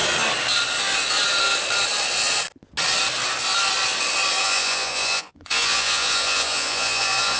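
DeWalt circular saw ripping along the edge of a plywood deck topped with Skatelite, a steady cutting noise that breaks off briefly twice. It is trimming the deck edge back to a snapped chalk line to seat the coping.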